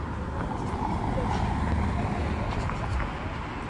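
Street traffic noise: a vehicle passing, swelling toward the middle and easing off, over a low steady rumble.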